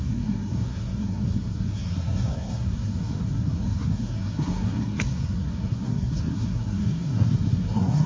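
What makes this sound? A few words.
background rumble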